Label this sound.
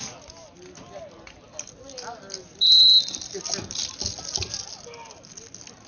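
whistle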